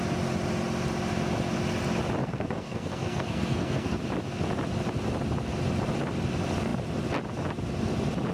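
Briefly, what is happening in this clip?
Small boat's engine running steadily underway, with wind buffeting the microphone.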